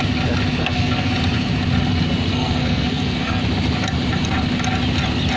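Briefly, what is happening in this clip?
A tugboat's engine runs steadily: an even low drone with a constant hum. A few light clinks come from the rusty fender chain and shackle as they are handled.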